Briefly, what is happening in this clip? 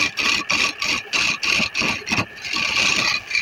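Hand-held turning tool cutting a spinning wooden spindle on a belt-driven wood lathe.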